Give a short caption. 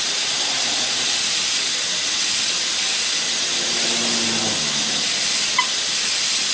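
Angle grinder grinding the steel of a brush-cutter blade.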